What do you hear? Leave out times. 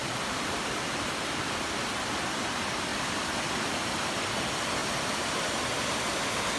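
Rushing water, a steady even hiss that does not change.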